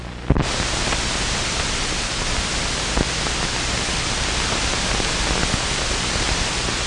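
Steady hiss of an old 1940 film soundtrack, starting with a sharp click about half a second in, with a fainter click a few seconds later.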